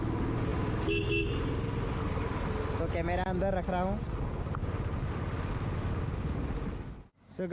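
Steady motorcycle engine and road rumble while riding. A short horn toot comes about a second in, and a voice calls out briefly around the middle. The sound drops away just before the end.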